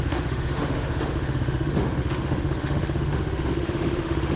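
A motor running steadily with a low, evenly pulsing hum, with a few light clinks of metal utensils on top.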